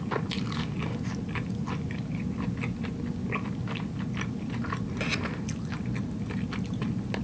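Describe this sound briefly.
Close-miked chewing of a mouthful of sushi.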